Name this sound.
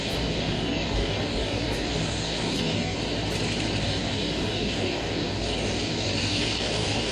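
aircraft engine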